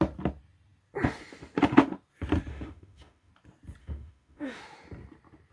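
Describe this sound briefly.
Hands working the tight-fitting lid of a cardboard game box loose: fingers scraping, rubbing and tapping on the card.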